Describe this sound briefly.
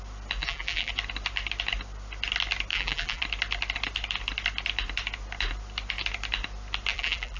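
Typing on a Next Time 75 aluminium-case custom mechanical keyboard.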